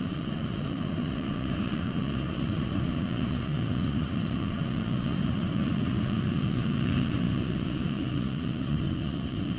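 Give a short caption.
Steady, unchanging outdoor noise picked up by the nest camera's microphone: a low rumble, with a continuous high-pitched whine over it. No eagle calls.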